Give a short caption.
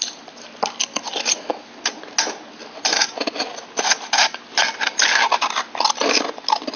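Close-up crunching and chewing of soft, blender-made ice in irregular crackly bites. A spoon now and then clinks against a stainless steel bowl with a short metallic ring.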